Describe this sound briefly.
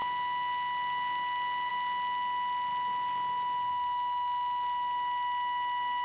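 Steady thousand-hertz test tone of a shortwave test transmission, sent at −10 dBFS and received off the air, with fainter overtones above it and a hiss of band noise underneath.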